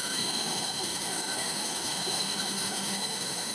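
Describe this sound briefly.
Salvaged Simpson washing-machine motor running as a three-phase motor from a variable frequency drive.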